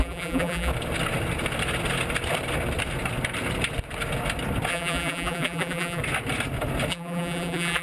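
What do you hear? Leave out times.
Inside a Subaru WRX rally car at speed on a gravel forest stage: a loud, constant din of road noise, stones striking the underbody and the cabin rattling and knocking, with the engine running underneath. The car is being driven with its rear suspension broken.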